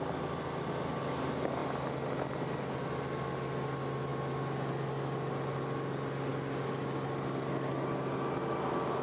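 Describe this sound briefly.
Robinson R44 helicopter's six-cylinder Lycoming piston engine and rotors running, heard from inside the cabin as a steady drone with several held tones.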